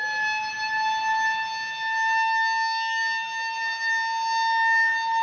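A loud siren-like tone held on one steady pitch, starting and cutting off abruptly. Faint voices can be heard under it near the end.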